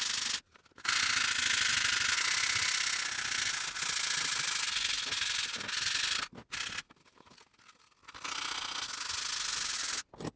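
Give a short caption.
Sandpaper on a sanding block rubbed back and forth over the steel blade of a Silky pruning saw, wet with WD-40: a rough, hissing scrape in long runs of strokes, broken by several short pauses.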